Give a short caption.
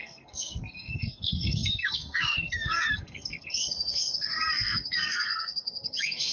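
Rainbow lorikeets and noisy miners calling at a feeder: a dense mix of shrill chirps, squawks and chatter.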